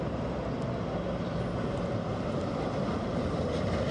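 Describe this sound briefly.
Tatra KT4D articulated trams running past on street track: a steady running noise of wheels on rails and machinery.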